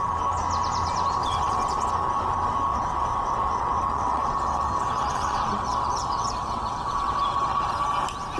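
OO gauge model class 08 diesel shunter running along the track with a steady electric hum. Birds chirp in two short spells in the background, and there is a single sharp click near the end.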